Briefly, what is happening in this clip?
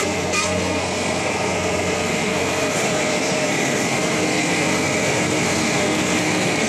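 Volvo FH truck's diesel engine running under the heavy load of a bulldozer on a lowboy trailer, with tyre and road noise, growing slowly louder as the truck comes close.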